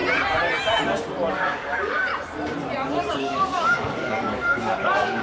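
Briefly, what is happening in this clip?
Many overlapping voices, largely high children's voices, chattering and calling out at once, with no single speaker standing out.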